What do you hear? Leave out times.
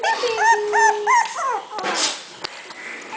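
Four-week-old Havanese puppies yipping and whimpering in short, high-pitched calls, in two quick runs with a brief scratchy noise between them.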